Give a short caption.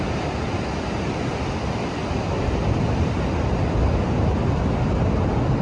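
Ocean surf breaking and washing up the beach in a steady rush, swelling louder several times as waves come in.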